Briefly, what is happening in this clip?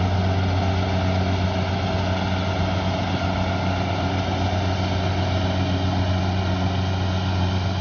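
Kubota DC80 Plus combine harvester's diesel engine running steadily under load while it cuts and threshes rice, a constant low drone.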